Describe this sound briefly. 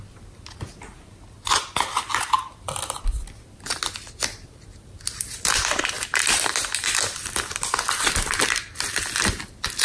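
Hands handling plastic slime supplies: short scattered crackles and clicks.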